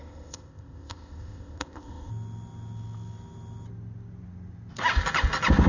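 Honda CRF250L single-cylinder engine, freshly bored out to 305 cc, on its first start-up: after a few faint clicks, the electric starter cranks it about four and a half seconds in and it catches within a second, running in quick, even pulses.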